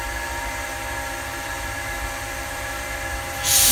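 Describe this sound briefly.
Inside an MF67 Paris Métro car: the train's low rumble with several steady whining tones.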